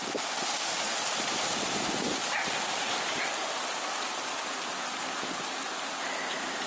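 Steady rushing hiss of wind on the microphone, with a couple of faint short yips from small dogs about two and a half and three and a half seconds in.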